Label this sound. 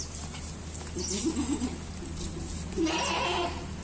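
goat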